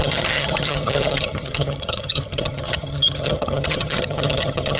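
Dog rig's frame and handlebar camera mount rattling and knocking over and over as the harnessed huskies lunge against it, over a steady low rumble.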